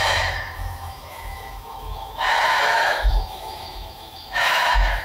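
A woman breathing hard while holding a plank: three faint, breathy exhalations, about two seconds apart.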